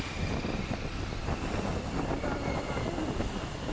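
Motorcycle on the move: a steady low rumble of wind buffeting the microphone, mixed with engine and road noise.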